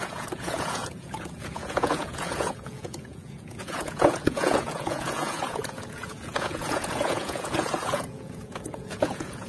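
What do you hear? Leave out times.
Hands crumbling water-soaked sand-cement and clay chunks into a basin of water: wet, gritty crunching in irregular bursts, with falling bits splashing and water trickling and sloshing.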